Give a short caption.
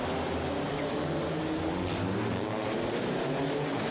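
Touring car engines running hard on a street circuit, the note stepping up and down as the cars accelerate and back off through the corners, heard off a television broadcast.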